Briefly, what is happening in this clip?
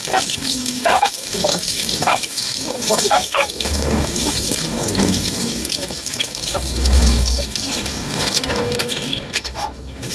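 Water from a garden hose spraying over a wet dog and splashing onto wooden table slats, a steady hiss with scattered splashes.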